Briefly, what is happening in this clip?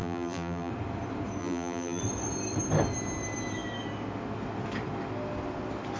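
Cabin running noise of a Tobu 500 series Revaty limited-express train, a steady low rumble that gradually eases as the train slows for its next stop.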